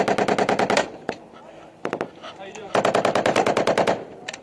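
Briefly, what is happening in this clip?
Automatic gunfire: a single shot.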